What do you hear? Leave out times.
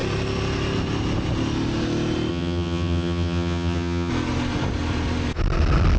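Motorcycle being ridden at road speed: engine note with wind and road noise, its pitch rising and falling in the first part.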